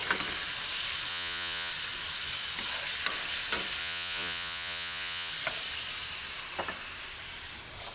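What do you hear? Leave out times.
Cubed raw chicken breast sizzling in hot olive oil in a stainless steel skillet, a steady hiss, with scattered clicks and taps as the spoon stirs and spreads the pieces against the pan.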